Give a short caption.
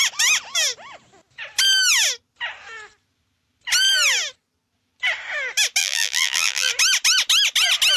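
Crakes calling in a loud lure recording: rapid runs of harsh, falling notes, often several birds overlapping in a dense chatter, broken by a few short silences.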